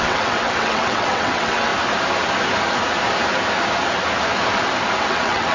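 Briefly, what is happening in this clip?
Heavy rain pouring on trees and foliage.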